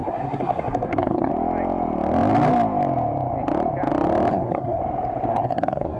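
Dirt bike engines running, with one revved up and back down in the middle while another's pitch moves the other way. There is some clatter a little later.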